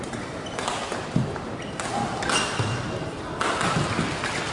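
Badminton rally: sharp knocks of rackets striking the shuttlecock and players' shoes landing on the court, a handful of separate hits a second or so apart over a steady murmur of the hall.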